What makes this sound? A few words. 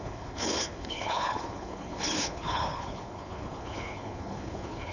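breathing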